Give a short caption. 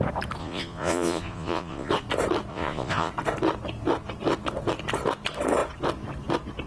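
Close-miked eating: wet chewing and smacking of wide potato noodles and vegetables in chilli oil, with a few louder noodle slurps spread through.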